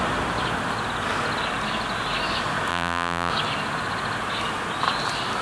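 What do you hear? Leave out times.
Outdoor garden ambience: a steady background hiss with faint, short bird chirps now and then.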